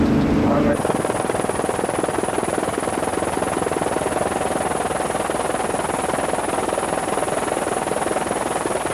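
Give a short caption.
Steady machinery hum with wind noise as an underwater charge is detonated beside a naval minehunter.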